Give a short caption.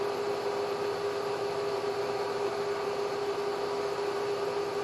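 Bridgeport J-head milling machine running steadily with its spindle turning a boring head through a light cut in a hole. It gives a constant hum with a steady whine on top.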